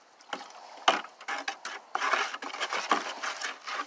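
Soda ash being stirred into water in a plastic five-gallon bucket: a utensil scrapes, clicks and knocks against the bucket, with one sharp knock about a second in.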